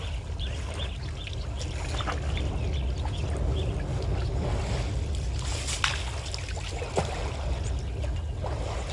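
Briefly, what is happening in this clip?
Water splashing and trickling as African elephants wade and drink and a calf swims among them, with a few sharper splashes scattered through, over a steady low rumble.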